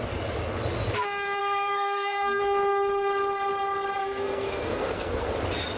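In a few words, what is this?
train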